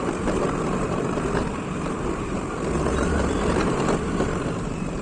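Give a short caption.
Riding noise on a moving motor scooter.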